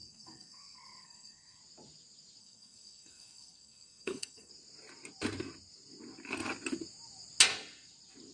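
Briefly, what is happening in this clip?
Steady high-pitched chirring of insects, with scattered knocks and clinks of hand tools and metal fittings being handled in an excavator's hydraulic valve compartment.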